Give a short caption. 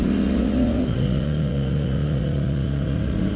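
Motorcycle engine running under way, heard from the bike itself. The revs climb and fall back several times with throttle and gear changes.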